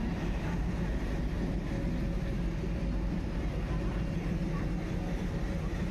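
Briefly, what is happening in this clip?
Indian Railways diesel locomotive rolling slowly past along the platform, its engine running with a loud, steady low rumble as it pulls the train in.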